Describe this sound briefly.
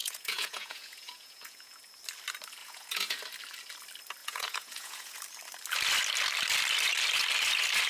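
Pestle pounding garlic, red chilies and sugar in a mortar.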